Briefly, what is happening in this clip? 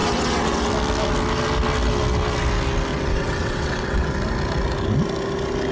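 Propellers of several radio-controlled model warplanes droning overhead at once, their engine tones overlapping.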